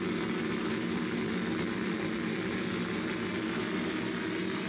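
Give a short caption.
Drywall texture hopper gun spraying knockdown mud with compressed air: a steady hiss over the hum of a running air compressor.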